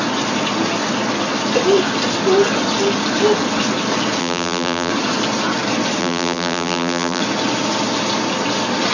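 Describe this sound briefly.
Kitchen faucet running steadily into a stainless steel sink as dishes are washed.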